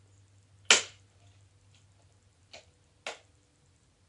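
Sharp clicks of small plastic packaging being worked open by hand: one loud snap about a second in, then two smaller clicks near the end.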